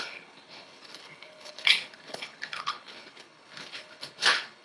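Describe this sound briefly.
An egg cracked against the rim of a pot.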